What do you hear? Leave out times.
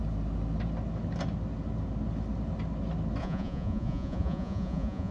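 JCB 3DX backhoe loader's diesel engine running under load as the backhoe digs through soil and roots, with scattered sharp clanks and knocks from the bucket and arm.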